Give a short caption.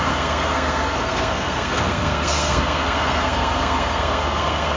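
Grapple truck's diesel engine running, with a steady hydraulic whine as the dump body is raised.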